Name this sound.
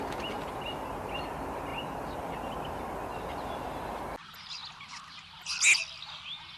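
duck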